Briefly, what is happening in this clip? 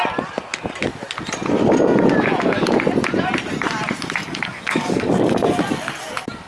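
Baseball players and spectators shouting and calling out during a play, with scattered short clicks and knocks.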